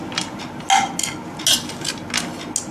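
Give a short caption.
Slotted steel spoon scraping and clicking against a stainless steel plate while scooping puffed-rice bhel onto a serving plate. Scattered sharp clicks.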